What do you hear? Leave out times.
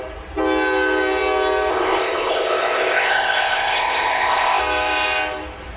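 Norfolk Southern diesel locomotive's air horn sounding a series of blasts.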